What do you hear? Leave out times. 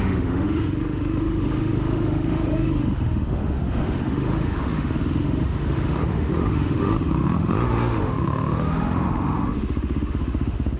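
Motocross bike's engine heard close up from the handlebars, running and revving up and down with the throttle.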